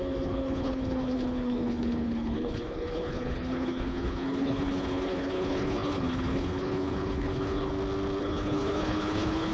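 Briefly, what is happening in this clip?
Triumph Daytona 675R race bike's three-cylinder engine running hard at high revs.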